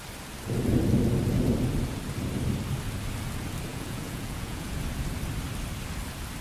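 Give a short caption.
Steady rain falling, with three low rolls of thunder.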